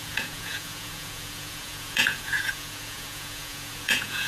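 Kitchen knife slicing through a beet and tapping down on a wooden cutting board, three or four sharp clicks about two seconds apart.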